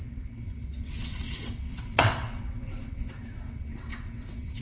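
Knife and dish clatter as a watermelon is cut and tasted: soft scraping, and a single sharp clack about two seconds in, over a steady low hum.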